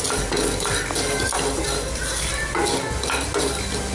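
Wooden spatula stirring sunflower seeds as they dry-roast in a nonstick kadai: scraping against the pan with irregular clicks and taps as the seeds are pushed around.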